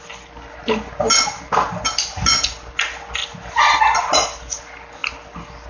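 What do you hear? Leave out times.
Close-up eating sounds: chewing and mouth smacking, mixed with a few sharp clinks of a metal spoon on a ceramic plate.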